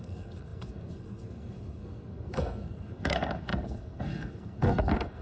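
Clicks and knocks of plastic chainsaw parts as the rear handle housing of a Stihl 038 AV chainsaw is fitted back on and worked with a screwdriver. Faint ticks at first, then a run of sharp knocks from about two and a half seconds in, loudest about four and a half seconds in, over a steady low hum.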